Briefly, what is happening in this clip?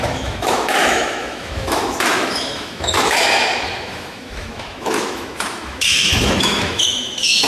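Squash rally.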